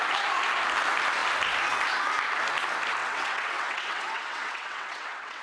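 Audience applauding, the clapping steady at first and then fading away through the second half.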